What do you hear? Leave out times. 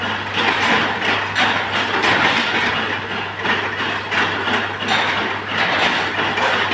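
25 kW induction forging machine running: a steady hum beneath a loud, continuous rattle and clatter of machinery.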